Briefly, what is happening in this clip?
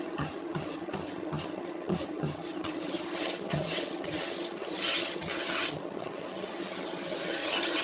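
Paintbrush swishing back and forth over wooden trim boards, brushing on a coat of polyurethane: a run of short brushing strokes with light knocks in between.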